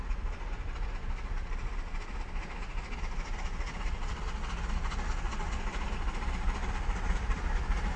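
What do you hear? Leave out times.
Southern Railway Bulleid Battle of Britain class pacific 34067 Tangmere, a three-cylinder steam locomotive, approaching with its train. Its exhaust and wheel-and-rail noise grow steadily louder as it comes near.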